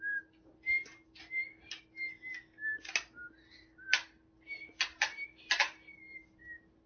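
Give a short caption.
A person whistling through pursed lips: a long run of short notes that wander up and down in pitch, mixed with sharp clicks.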